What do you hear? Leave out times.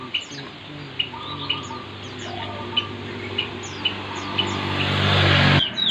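Caged market birds calling.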